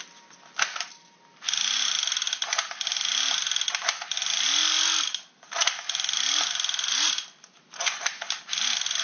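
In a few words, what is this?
toy gun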